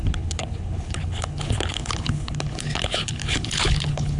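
Rustling, crackling handling noise on the camera microphone, with many irregular sharp clicks over a steady low hum.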